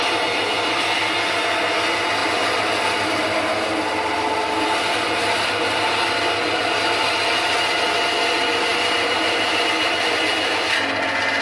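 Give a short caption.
Aldi Ferrex 10-inch bandsaw running with its stock blade while ripping a thin strip off a wooden board: a steady motor hum under the hiss of the blade cutting through the wood.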